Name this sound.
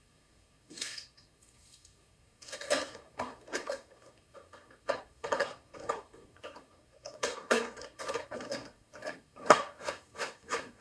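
handling noise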